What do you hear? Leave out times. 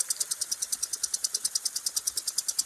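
Mini sprinklers spraying water: a steady high hiss with a rapid flutter, broken by a few short sharp sounds.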